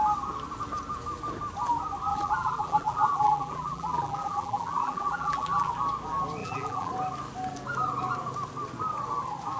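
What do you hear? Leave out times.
A chorus of many caged zebra doves (perkutut) cooing at once, their repeated phrases overlapping continuously.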